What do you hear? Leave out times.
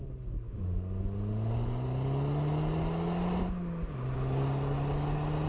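VW Polo R WRC's turbocharged 2.0-litre four-cylinder engine pulling away at low revs through several short gear changes.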